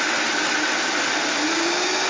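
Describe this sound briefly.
Vitamix blender running at high speed on a thick mix of soaked cashews, dates and coconut milk.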